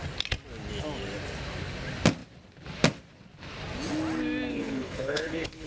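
Two sharp fireworks bangs a little under a second apart, about two seconds in, the first the louder, over a constant low rumble of crowd and ambient noise.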